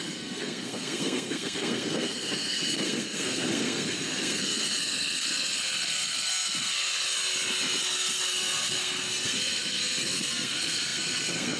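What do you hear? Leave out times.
Align T-Rex 500 electric RC helicopter in flight: a continuous rotor and motor whine whose pitch sweeps down and back up as the helicopter makes passes.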